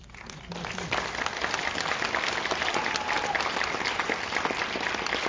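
Audience applauding in a cinema: after a brief lull the clapping swells about half a second in and carries on steadily as a dense patter of many hands.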